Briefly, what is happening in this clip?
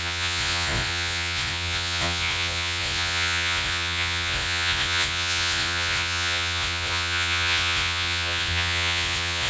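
Rice and onions sizzling steadily in a hot HexClad hybrid wok, as silicone-tipped tongs break up and stir the rice, with occasional light clicks of the tongs against the pan.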